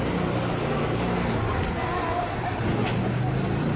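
Steady street noise with indistinct voices in the background.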